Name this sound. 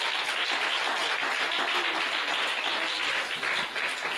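clapping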